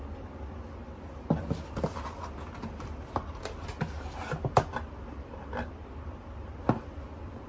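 Softcover notebooks being handled and lifted out of a cardboard box: a run of light taps, scrapes and rustles of paper and card, with two sharper knocks in the second half.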